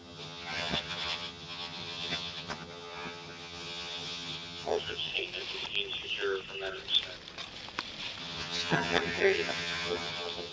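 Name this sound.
voices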